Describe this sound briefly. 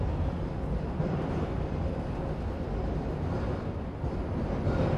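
Steady, dense mechanical rumble like a passing rail vehicle.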